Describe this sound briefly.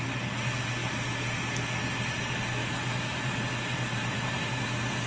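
Steady hum and hiss of operating-room equipment, with a faint high steady tone and a few light instrument ticks.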